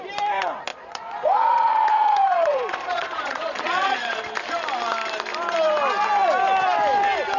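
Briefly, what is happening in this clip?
Crowd of football spectators cheering and yelling for a touchdown.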